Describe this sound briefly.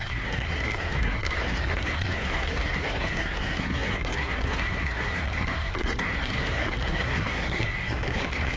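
Onboard sound of a BMW G 650 GS Sertao's single-cylinder engine running steadily at road speed, mixed with wind rushing over the microphone, with a steady high whine over it.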